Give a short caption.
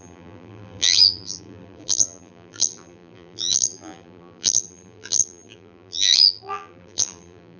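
Kolibri ninja (purple-throated sunbird) calling.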